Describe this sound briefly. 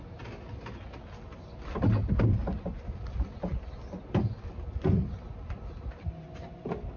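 Scattered knocks and clunks of wooden furniture parts being handled.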